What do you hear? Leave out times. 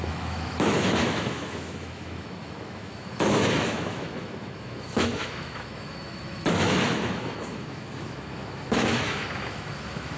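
Black Cat Tiger Tails firework going off.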